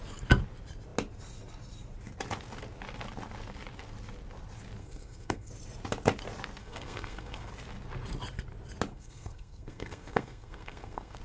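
Dyed gym chalk block crunching and crumbling as pieces are squeezed and broken in the hands, with a few sharp, irregular cracks over a soft gritty rustle of chalk powder.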